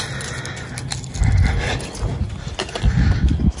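Footsteps on a wooden deck with camera handling noise: a few low, irregular thuds and light clicks.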